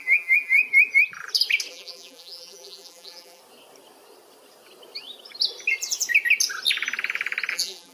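European goldfinch singing: a run of about seven quick, evenly spaced rising notes, then a twittering phrase of varied notes, and near the end a fast buzzy trill lasting about a second.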